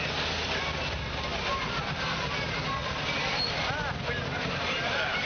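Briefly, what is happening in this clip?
A motorcycle engine running at idle, a steady low rumble, with people talking around it.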